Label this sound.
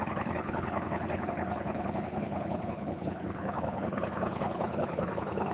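motorboat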